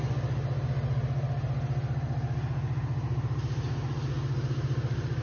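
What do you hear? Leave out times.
Metra push-pull commuter train of bilevel cars rolling past at low speed, with steady wheel-on-rail noise over the low drone of the diesel locomotive pushing at the rear.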